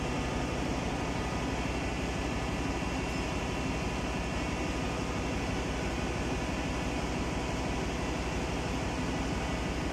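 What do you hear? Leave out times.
Steady drone of a ship's engine-room machinery: a low hum with a fast, even pulse under a hiss, unchanging throughout.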